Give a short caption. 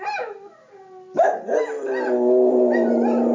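A soft coated wheaten terrier howling along with a recording of a wolf pack, long wavering howls that rise and fall in pitch.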